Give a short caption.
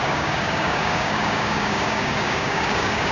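Charcoal briquette mixer machine running, a drum mixing coconut charcoal powder with tapioca flour.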